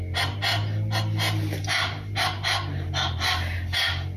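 A person panting in quick, even breaths, about four a second, with every other breath stronger, over a low steady hum.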